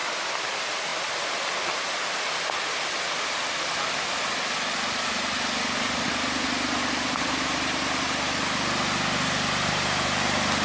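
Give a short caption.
Mountain river rushing down a rocky cascade: a steady, dense rush of white water.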